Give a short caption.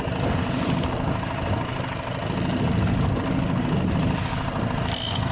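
Small Honda outboard motor running steadily, pushing the inflatable boat across the water. Water slaps against the hull a few times, short and high over the engine's steady hum.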